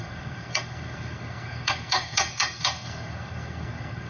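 A hand tool and socket click sharply against the LS engine's metal rear main seal cover: one click, then a quick run of five, about four a second, while the newly fitted cover is worked into place.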